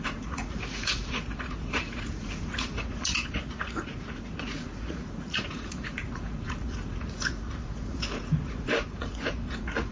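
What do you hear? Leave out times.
Close-miked chewing of a chicken sandwich: scattered soft, wet mouth clicks and small crunches, all quiet.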